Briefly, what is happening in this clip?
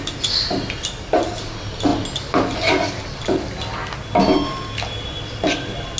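Wooden spatula stirring thick chickpea gravy in a stainless steel sauté pan.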